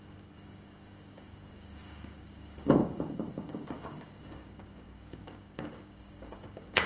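Leaded stained-glass panel being assembled: faint clicks and taps of glass pieces and lead came being handled and pressed into place, with a sharper knock about two and a half seconds in and two more near the end.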